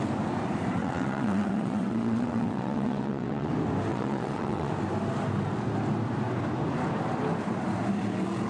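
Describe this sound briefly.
Several V8-engined BriSCA F1 stock cars running on a shale oval, a dense, continuous engine noise whose pitch keeps rising and falling as the cars accelerate and lift off around the track.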